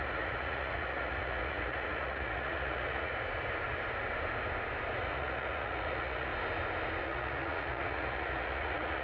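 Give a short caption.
Boeing 767-300 airliner's twin jet engines running steadily at low taxi thrust.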